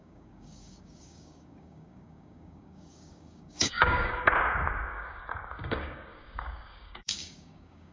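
Break shot on a mini tabletop pool table: a cue tip clicks on the cue ball, which crashes into the racked balls about three and a half seconds in. Several clacks of balls striking each other and the cushions follow over a low rumble of balls rolling on a thin cloth laid over the plastic bed, dying away over about three seconds. A short sharp click near the end.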